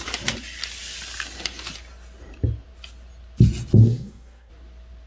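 Handling noises at a calligraphy desk: a faint rustle with small clicks for about two seconds, then three dull knocks, the last two close together and the loudest.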